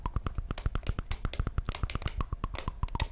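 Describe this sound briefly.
A rapid, uneven series of sharp clicks.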